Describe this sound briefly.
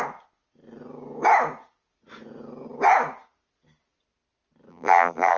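Chihuahua growling and barking in repeated rounds.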